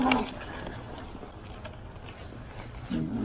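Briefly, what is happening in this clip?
Dirwin Pioneer 26x4 fat-tire e-bike being ridden over sticks, roots and leaf litter: tyres rolling and crunching through the leaves.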